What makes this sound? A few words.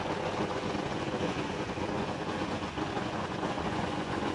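firecrackers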